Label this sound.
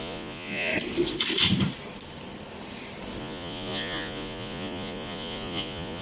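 hot air gun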